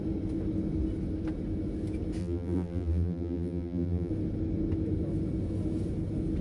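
Airbus A330-200 cabin noise: a steady low rumble with a steady hum, the airliner rolling on the ground just after landing. Now and then a faint click.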